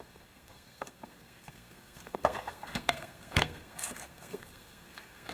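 Scattered clicks and knocks from gloved hands handling the fuel pump sender assembly in the fuel tank opening. The clicks come thickest between about two and a half and four seconds in.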